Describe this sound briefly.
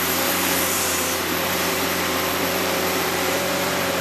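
Caterpillar 385C LME hydraulic excavator's diesel engine running steadily under load as it digs and swings.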